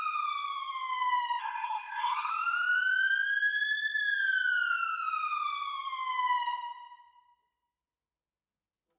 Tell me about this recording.
Another siren signal from a second fire engine. Hosingen, Einsatzzentrum, Sirene, Ein anderes Sirenensignal von einem zweiten Einsatzfahrzeug. Hosingen, centre d'intervention, sirène, Une autre sirène provenant d’un deuxième camion de pompiers.